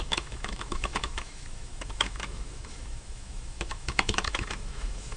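Typing on a computer keyboard: quick, irregular runs of key clicks as a hostname is entered.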